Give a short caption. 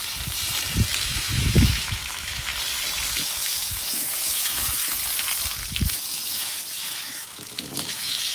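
Water jetting from a garden hose's trigger spray nozzle onto gravel and a paintbrush, a steady hiss as white paint is rinsed out of the brush.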